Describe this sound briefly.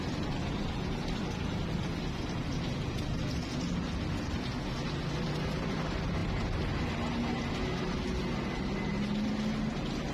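Steady sizzling hiss of food frying in a cast-iron multi-hole pan on a gas stove.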